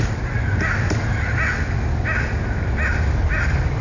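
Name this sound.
woodpecker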